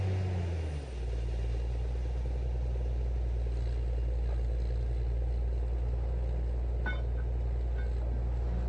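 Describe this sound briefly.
Borewell drilling rig's engine running steadily.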